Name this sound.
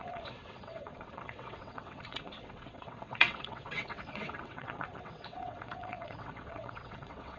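simmering pot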